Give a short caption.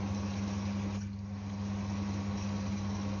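Boxford metal lathe running with a twist drill in the tailstock chuck boring into the spinning workpiece: a steady motor hum under a scratchy cutting noise as swarf comes off.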